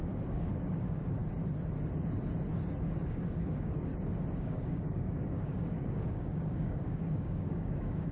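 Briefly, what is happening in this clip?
Airplane cabin noise in flight: a steady low rumble with hiss above it from the engines and airflow, unchanging throughout.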